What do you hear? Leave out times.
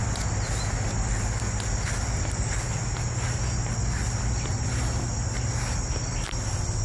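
Crickets chirping steadily in a summer garden, over a low steady hum.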